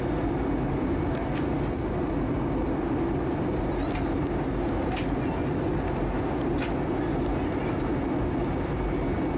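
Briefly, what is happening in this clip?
Airbus A320 cabin noise during descent: a steady drone of the jet engines and rushing airflow, heard from inside the cabin at a window seat over the wing.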